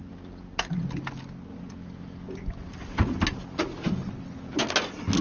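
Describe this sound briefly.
Irregular sharp knocks and clicks, about a dozen, as fish and longline gear are handled in an aluminium boat, with a steady low hum underneath.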